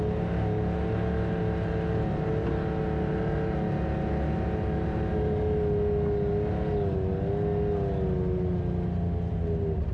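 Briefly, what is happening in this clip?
Side-by-side UTV engine running at steady, moderate revs, heard from inside the vehicle's cab, with a couple of brief wavers in pitch as the throttle is eased and reapplied.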